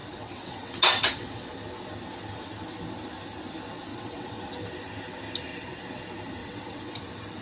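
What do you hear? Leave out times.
A covered wok simmering on a gas stove, with water and minced meat cooking under the lid, gives a steady low hiss.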